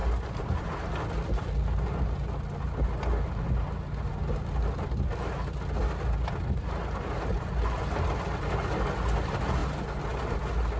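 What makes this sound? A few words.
rain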